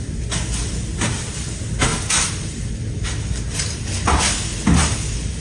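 Broom bristles swishing across the floor in a series of short sweeping strokes, with a louder stroke and a low thump about five seconds in.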